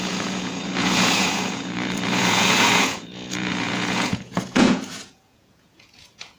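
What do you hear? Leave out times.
Electric drill running and boring a hole through a small polyurethane bushing from a washing-machine suspension rod.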